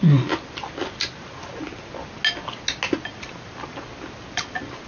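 Soft scattered clicks and clinks of chopsticks and a spoon against a glass bowl while eating, about half a dozen light taps. A brief low murmur just after the start.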